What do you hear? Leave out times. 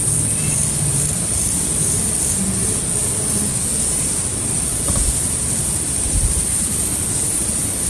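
Steady high-pitched insect chorus.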